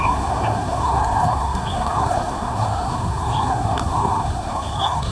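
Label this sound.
bird flock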